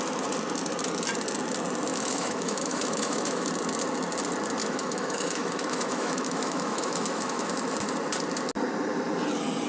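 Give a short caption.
A handheld gas torch blowing its flame steadily into a coal forge to light the fire, with crackling and popping from the coal and sparks.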